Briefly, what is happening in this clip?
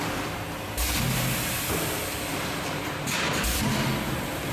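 Doy Pentavac vertical bagging machine for sauces, with volumetric doser and outfeed conveyor, running in production.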